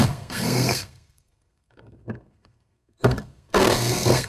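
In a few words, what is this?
cordless drill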